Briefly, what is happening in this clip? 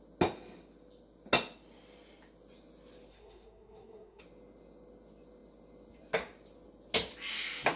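Kitchen dishes clattering.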